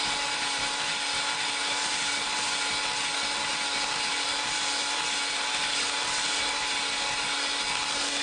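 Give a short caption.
Electric hand mixer running steadily at one speed, its beaters whipping a thick pudding mixture in a glass bowl.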